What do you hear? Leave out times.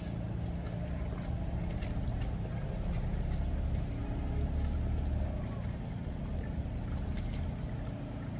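Laundry washed by hand: wet clothes rubbed and squeezed in a plastic basin of soapy water, with small splashes and squelches, over a steady low hum.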